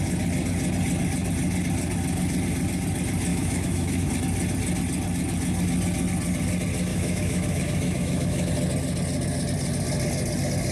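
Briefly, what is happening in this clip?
1957 Chevrolet Bel Air's engine running steadily at low speed as the car rolls slowly away, with an even exhaust note.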